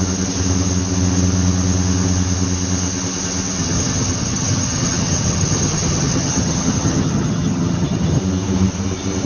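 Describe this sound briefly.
Ultrasonic cleaning tank running.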